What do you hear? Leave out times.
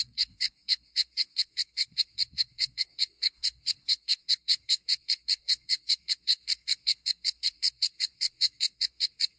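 A Mediterranean cicada (Cicada orni) singing on a pine trunk.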